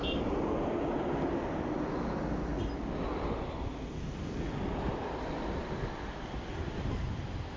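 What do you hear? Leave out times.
Close road traffic on a wet road: a truck, buses, motorcycles and motorcycle sidecars going by with engine noise and tyre hiss.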